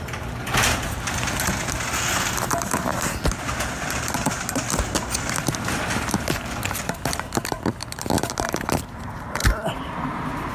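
Sectional garage door going up, rattling with a run of irregular clicks and clacks, and one sharp knock near the end.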